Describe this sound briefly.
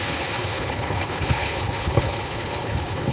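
A pot of food boiling on a gas stove.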